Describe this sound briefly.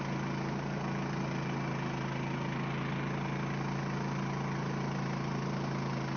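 Band sawmill's engine running steadily at an even pitch, with no change in speed.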